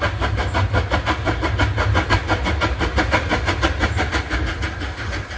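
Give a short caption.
Distant steam locomotive working hard.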